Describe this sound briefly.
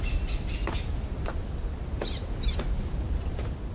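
Birds chirping over a low background noise, with light, evenly spaced footsteps on stone steps.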